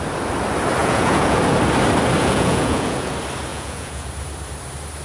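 Ocean surf: one wave washing up the beach, its rushing hiss swelling over about two seconds, peaking, then fading away.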